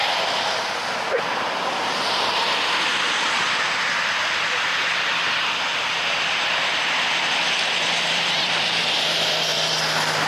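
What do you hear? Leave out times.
Airplane passing overhead.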